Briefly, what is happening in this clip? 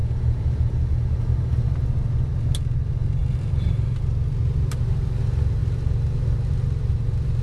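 Twin piston engines of a Cessna 402 running steadily as it taxis, heard inside the cockpit as a loud low drone.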